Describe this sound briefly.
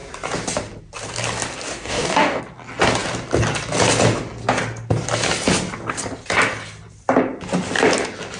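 Handling noise as detector accessories and their packaging are picked up and moved.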